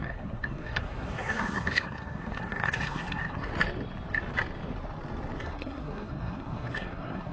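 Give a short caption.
Ride noise of a vehicle travelling over a wet, rough road.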